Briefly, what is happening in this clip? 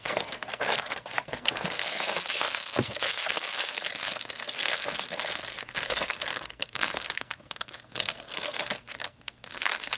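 Foil blind-box bag crinkling continuously as it is handled and torn open by hand.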